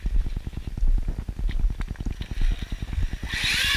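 Axial Yeti XL RC truck's drivetrain clicking rapidly as it drives, with a high electric-motor whine coming in near the end. The clicking is the sign of binding in the drivetrain, which the owner first took for a failing differential or spur gear and later traced to a screw backed out of the diff cup.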